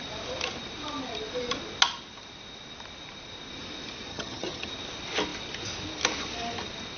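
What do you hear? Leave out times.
Irregular sharp clicks and taps from a plastic hook and rubber bands against a plastic loom board, as bands are stretched, pulled and hooked over the pegs.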